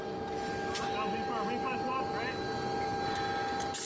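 Steady hum of machinery inside a submarine compartment, several held tones over a noisy background, with a click about a second in. Faint crew voices come and go for a second or so near the middle.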